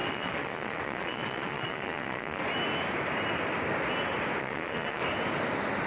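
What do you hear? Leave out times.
Steady rush of flowing river water.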